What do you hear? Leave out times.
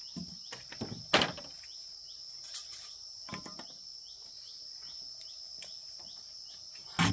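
A steady high-pitched drone of insects, with scattered sharp knocks.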